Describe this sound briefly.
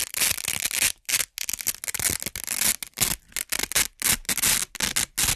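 Hook-and-loop (Velcro) fastener being peeled apart and pressed back, held close to the microphone: a super crunchy crackling tear as the hook circle pulls off the loop fabric, repeated over and over with a few brief pauses.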